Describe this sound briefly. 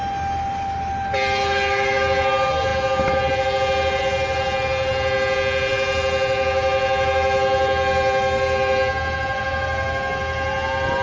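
Emergency alarm sirens sounding over a burning chemical plant.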